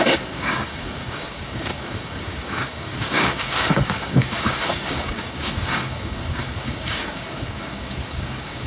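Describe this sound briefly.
A few sharp taps and soft knocks as burger parts and utensils are handled on a wooden board, over a steady high-pitched insect trill.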